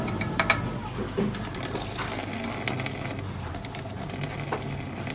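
Water trickling from a small tap fed by an upturned plastic bottle and splashing onto a hand, with a few sharp clicks at the start.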